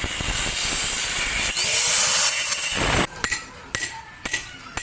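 Angle grinder cutting into a concrete post, a steady grinding noise that cuts off about three seconds in. Then a hammer strikes a steel chisel lodged in the concrete, several sharp metallic strikes in quick succession.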